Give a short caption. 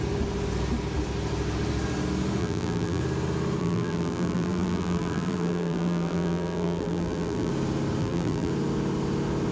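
Divco milk truck's engine heard from inside its bare metal cab while driving.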